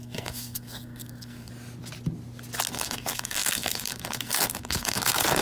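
A 2020 Topps Heritage baseball card pack's crimped wrapper being torn open and pulled apart by hand, a loud crackling tear starting about two and a half seconds in. Before it there are only a few faint clicks of cards being handled.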